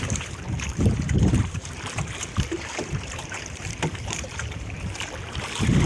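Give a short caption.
Wind buffeting the microphone in irregular gusts over the wash of sea water.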